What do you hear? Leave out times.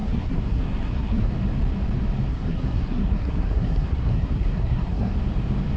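Cabin running noise of a JR East E6 series Shinkansen cruising at about 309 km/h.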